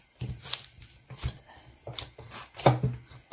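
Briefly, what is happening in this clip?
Hands kneading and pressing a soft flour-and-semolina dough in a glass bowl: soft squishing strokes and irregular thumps.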